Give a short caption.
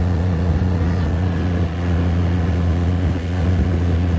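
Side-by-side utility vehicle's engine running at a steady speed while the vehicle drives along.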